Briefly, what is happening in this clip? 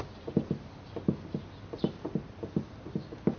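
Several people's footsteps on a wooden floor.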